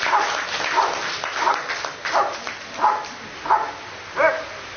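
Rottweiler giving short, high-pitched barks in a steady series, about one every two-thirds of a second.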